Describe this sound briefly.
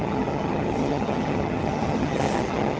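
São Paulo metro train approaching through the tunnel and arriving in an underground station: a low rail rumble that grows steadily louder.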